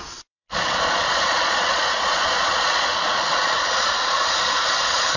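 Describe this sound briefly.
Handheld plasma cutter cutting steel angle iron: a loud, steady hiss of the air-plasma arc.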